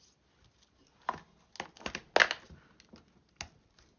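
Handling noise at a craft table: a few scattered clicks and knocks as a plastic ink pad case is opened and a wooden rubber stamp is picked up. The loudest is a sharp knock about halfway through.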